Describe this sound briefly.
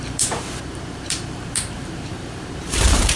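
Budgerigar pecking and husking seeds in its feeding dish: irregular sharp ticks and taps, sometimes in quick runs.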